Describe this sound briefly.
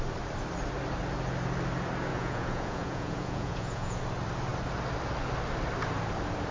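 Forest ambience: a steady rushing background with a low hum under it, and small birds giving faint high chirps several times.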